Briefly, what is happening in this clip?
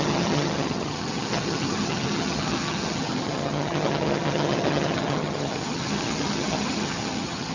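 Water from a small river waterfall and rapids rushing and splashing over large boulders, a steady loud rush of noise.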